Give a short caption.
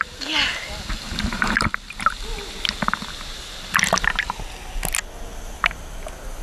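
Water sloshing and splashing around a camera held at the surface of a swimming hole.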